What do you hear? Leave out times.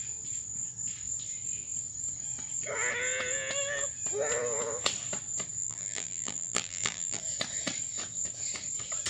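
A steady high-pitched insect chorus of crickets chirring outdoors.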